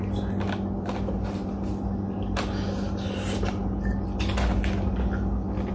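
Close-up chewing of noodles, with scattered small clicks and crackles, over a steady low hum.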